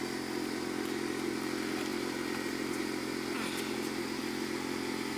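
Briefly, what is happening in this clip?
A small engine running steadily at one constant speed: an even, unbroken drone.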